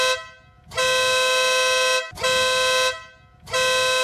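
Denali Sound Bomb Split compressor-driven air horn on a motorcycle, sounded in a series of loud two-tone blasts: one ending just after the start, a long one, a short one, then another long one running on at the end.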